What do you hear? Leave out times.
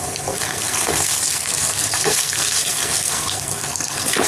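Raw peanuts frying in hot oil with the mustard seeds, cumin, fennel and dals of a South Indian tempering: a steady sizzle with scattered crackles. A wooden spatula stirs and scrapes through the pan, with a few sharper strokes along the way.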